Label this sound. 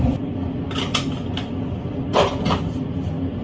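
container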